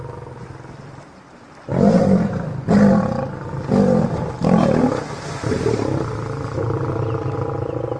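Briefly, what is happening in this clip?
Male lions growling and snarling in rough, repeated bursts as they fight a crocodile, with two brief pauses between clusters of calls.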